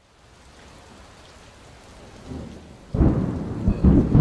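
Thunderstorm: a steady hiss of rain fades in, then thunder rumbles heavily from a little over halfway through.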